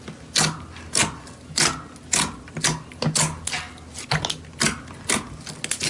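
Glossy slime pressed and poked by fingers, giving sharp crackling pops of trapped air about twice a second, a dozen or so in all, then cutting off suddenly near the end.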